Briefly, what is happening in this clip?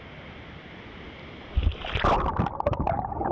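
Steady rush of flowing water.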